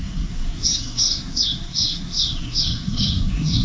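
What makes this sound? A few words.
chirping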